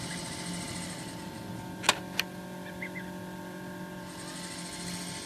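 Steady hum and hiss of an egg incubator running with its automatic humidity water pump. About two seconds in come two sharp clicks a third of a second apart, and the high hiss fades out for a couple of seconds in the middle.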